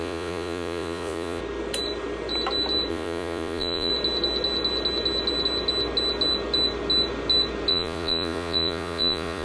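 Ceramic space heater's touch control panel beeping as the temperature setting is tapped up. A few beeps come first, then a fast run of beeps, then single beeps about two or three a second. Under them runs the steady hum of the heater's fan.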